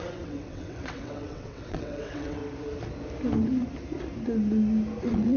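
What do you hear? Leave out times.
Handling noise from fitting an Instax Mini 9 instant camera into its carrying case: a few light clicks.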